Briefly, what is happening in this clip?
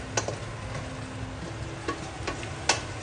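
Wooden spoon stirring mutton, onions and bay leaves that sizzle in a metal pot on the burner, with a few sharp knocks of the spoon against the pot.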